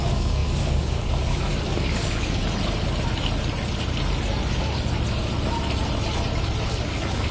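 Steady trickle of water running through a hydroponic system's drip lines and Dutch buckets.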